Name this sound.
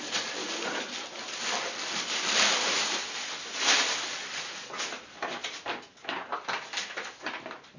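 plastic bag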